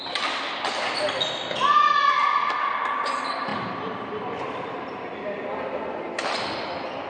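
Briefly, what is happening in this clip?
Badminton rally on a wooden court in a large hall: sharp cracks of racquets hitting the shuttlecock, footfalls, and a few brief squeaks of shoes on the wooden floor, with voices in the background.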